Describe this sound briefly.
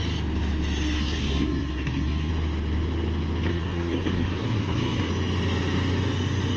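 Komatsu WA300 wheel loader's diesel engine running under load, its note shifting as the machine moves.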